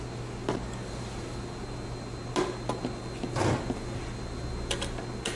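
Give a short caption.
Hands handling a desktop motherboard.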